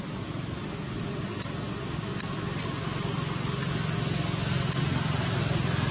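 Low rumble of a distant motor vehicle, growing louder over the last few seconds, over a steady high-pitched whine and a few faint ticks.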